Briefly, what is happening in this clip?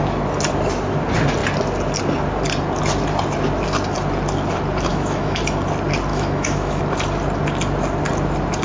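Close-up eating of watery fermented rice (panta bhat) by hand: steady chewing with many small, sharp crunches and clicks scattered throughout.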